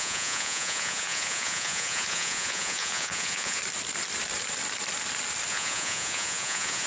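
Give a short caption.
Outdoor ambience dominated by a steady, high-pitched insect chirring that does not change.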